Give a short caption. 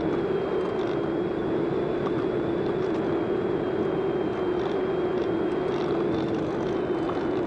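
Electric motor and propeller of an Easy Glider RC plane, heard from a camera on board: a steady droning whine with wind rushing over the microphone.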